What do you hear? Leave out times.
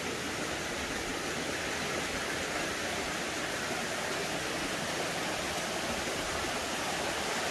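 Steady rushing of a mountain stream.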